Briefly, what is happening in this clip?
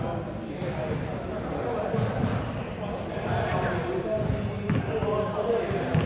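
Indoor basketball game in a large, echoing hall: the ball bouncing on the wooden court, sneakers squeaking in short high chirps, and indistinct voices of players and spectators.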